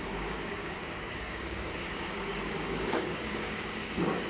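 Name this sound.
forklift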